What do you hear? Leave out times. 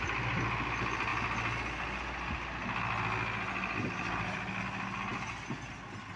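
Belarus tractor's diesel engine working under load, hauling a heavily laden sugarcane trolley.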